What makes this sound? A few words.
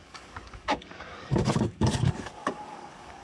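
hole saw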